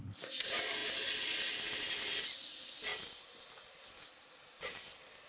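Warm water poured from a measuring cup into a stainless steel saucer pan of finely ground puppy kibble and milk-replacer powder: a steady hissing splash that starts about half a second in and eases a little toward the end.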